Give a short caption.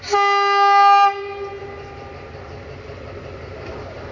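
LDH diesel-hydraulic shunting locomotive sounding a single-tone horn.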